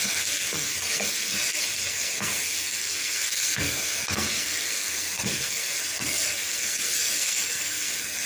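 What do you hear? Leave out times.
Fish roe and chopped onion sizzling in oil in a metal frying pan, a steady hiss with scattered sharp pops.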